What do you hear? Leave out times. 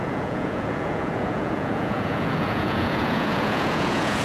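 ALFA-X E956 test Shinkansen running slowly through the station.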